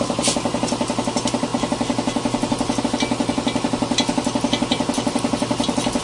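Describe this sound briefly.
An engine idling steadily with a rapid, even pulse. Scattered scraping clicks from a metal scraper working over an engine block sit on top.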